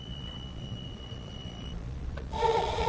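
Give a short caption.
Small hobby lathe cutting a 5 mm steel shaft.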